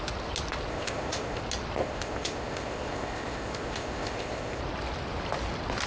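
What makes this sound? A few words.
clicks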